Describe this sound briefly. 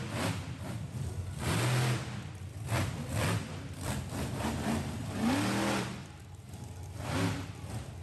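Monster truck engine revving hard in repeated throttle bursts, the pitch sweeping up on each.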